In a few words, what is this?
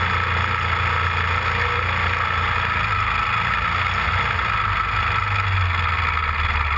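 race car engine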